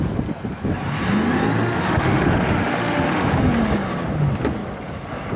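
FV434 armoured tracked vehicle on the move, its Rolls-Royce K60 two-stroke multi-fuel engine rising in pitch and then falling back over a few seconds, with clatter and crunch from its tracks on gravel.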